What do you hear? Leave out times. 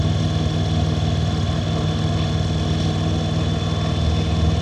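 Honda NC750X motorcycle's parallel-twin engine running steadily under the rider.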